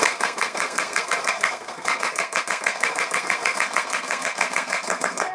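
Airsoft rifle firing rapidly, about ten shots a second, in two long bursts with a brief break about two seconds in.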